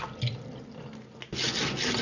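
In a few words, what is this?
scrub brush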